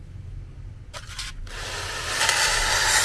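Handling noise as a car air-conditioning compressor is shifted and turned on a foam sheet: short scrapes at the start and about a second in, then a longer, louder rubbing scrape.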